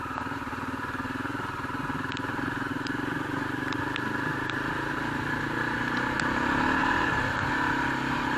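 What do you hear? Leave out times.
Yezdi Adventure's single-cylinder engine running steadily as the motorcycle rides slowly along a dirt trail, swelling slightly a couple of times, with a dozen or so scattered sharp clicks.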